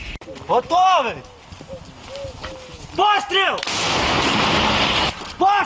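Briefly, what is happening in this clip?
Towed artillery howitzer firing.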